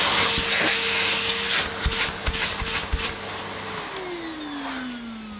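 Hitachi CV-790 Powerhouse bagless vacuum cleaner's motor running noisily with its dust compartment off, then switched off about three and a half seconds in and slowly winding down in a falling whine. A few light clicks sound in the middle.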